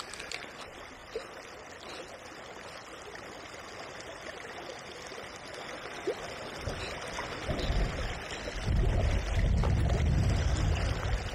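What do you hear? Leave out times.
Small river running steadily over its bed, a constant rush of flowing water.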